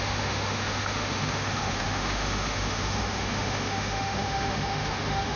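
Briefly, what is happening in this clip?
Aquarium filter running steadily, with water bubbling and splashing at the surface over a constant low hum.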